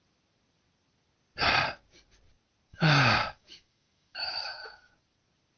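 A man gasps sharply, then lets out a voiced sigh that falls in pitch, followed by a shorter breathy exhale: startled reactions.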